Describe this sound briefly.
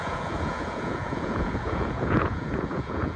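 Wind buffeting the microphone, with a group of cars faintly audible beneath it as they drive away slowly.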